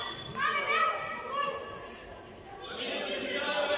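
Children's voices calling out during a youth football game, heard across a large indoor sports hall, in two spells with a lull in the middle.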